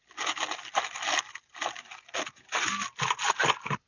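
Small clear plastic bag crinkling and rustling in irregular bursts as hands open it and sort through the small parts inside; the rustling stops a little after three and a half seconds in.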